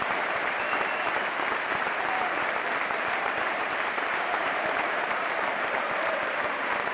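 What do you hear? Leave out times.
Football stadium crowd breaking into applause after a minute's silence.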